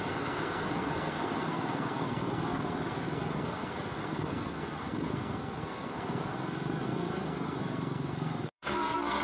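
Medium bus's engine running steadily as the bus pulls away across the terminal yard. It cuts off abruptly about eight and a half seconds in.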